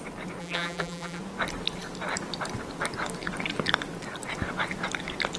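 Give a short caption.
A cat licking and mouthing at the tip of a feeding syringe held to its mouth: a steady, irregular run of quick small licking and smacking clicks.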